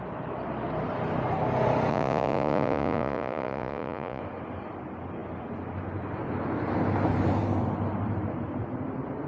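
Two road vehicles passing on the street, each a swell of engine and tyre noise that rises and fades. The first peaks about one and a half to two and a half seconds in and the second about six and a half seconds in.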